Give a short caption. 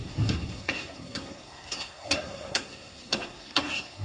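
A spatula stirring and scraping through food frying in oil in a pan, with the oil sizzling underneath.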